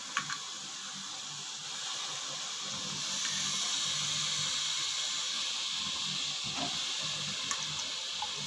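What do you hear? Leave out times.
Wet sprouted moth beans sizzling in hot oil and masala in a pressure cooker.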